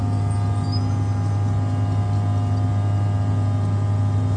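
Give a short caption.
Cabin noise of a Bombardier CRJ-900 airliner in flight, heard from inside the cabin: the two rear-mounted turbofan engines give a loud, steady low hum with a few steady whining tones over the rush of air.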